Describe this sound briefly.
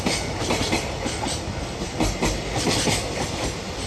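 Freight train wagons rolling past, their wheels clacking over rail joints in uneven clusters of clicks over a steady low rumble.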